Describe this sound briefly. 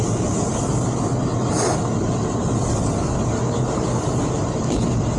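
Towboat's engine idling steadily with a low, even hum, with a few faint knocks over it.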